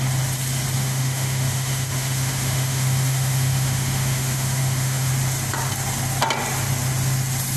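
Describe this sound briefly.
Kitchen range hood fan running with a steady low hum, over faint sizzling from the pan.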